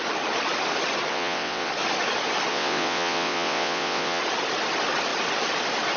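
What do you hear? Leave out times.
Steady, even hiss of rain falling, unchanging and with no pauses.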